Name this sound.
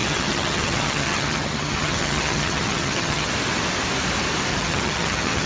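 dam spillway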